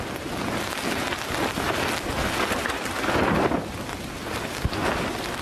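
Heavy rain beating on a backpacking tent and its loose tarp in strong wind. The wind swells in a gust about two and a half to three and a half seconds in, and there is a single sharp knock about four and a half seconds in. The wind has pulled the tarp's poles out, so rain is striking the tent directly.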